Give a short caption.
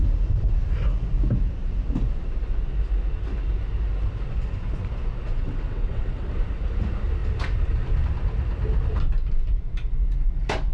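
Interior running noise of a moving passenger train: a steady low rumble from the wheels on the track, with scattered clicks and rattles.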